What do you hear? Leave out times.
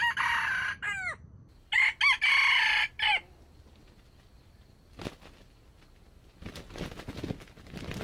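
Jungle fowl rooster crowing: four short crows in two pairs.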